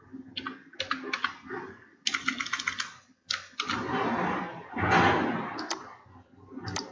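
Computer keyboard typing in short bursts of keystrokes, then a few single clicks. In the middle comes a louder breathy rush of noise lasting about two seconds.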